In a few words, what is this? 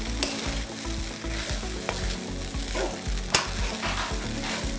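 frying pan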